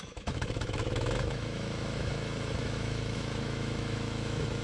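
Gas snowblower engine pull-started: it fires raggedly, catches within about half a second, revs up briefly, then settles into steady running.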